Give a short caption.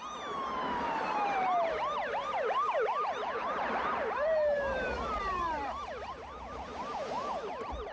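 Many police car sirens sounding at once, overlapping: fast yelping cycles mixed with slower wails that sweep down in pitch.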